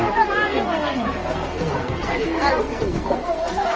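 Several people talking at once: overlapping conversational chatter with no single voice standing out.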